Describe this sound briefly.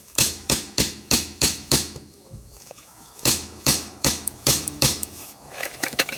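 Batoning firewood: a wooden baton strikes the back of a blade set into a split log.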